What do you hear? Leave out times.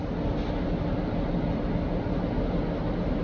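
Train running through the station.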